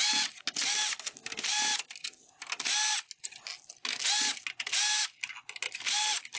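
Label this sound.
cordless drill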